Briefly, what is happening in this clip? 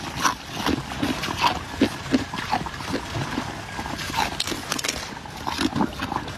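Hard clear ice being bitten and chewed: a dense, irregular run of sharp cracks and crunches.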